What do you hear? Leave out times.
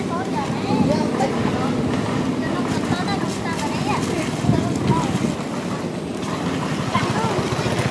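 People's voices talking in the background.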